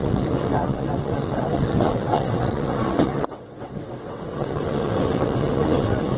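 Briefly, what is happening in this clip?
Running noise of a passenger train heard from an open coach door: wheels rolling on the rails with rushing wind.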